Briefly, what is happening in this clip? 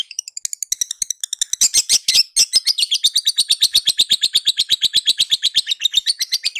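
Lovebird singing a long ngekek, the rapid chattering trill prized for its duration.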